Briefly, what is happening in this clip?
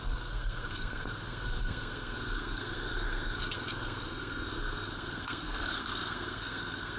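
Engine of a small tracked Kapsen 18 RC remote-controlled forest skidder running steadily as it drags a bundle of beech logs through undergrowth, with scattered knocks and crackles from the logs and brush.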